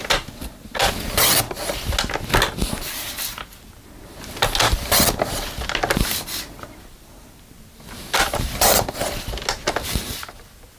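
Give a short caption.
Stampin' Up paper trimmer cutting strips of designer paper.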